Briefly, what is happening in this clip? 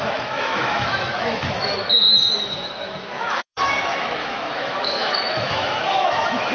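Live basketball game in a large, echoing gym: a ball bounces on the hardwood court among spectators' voices.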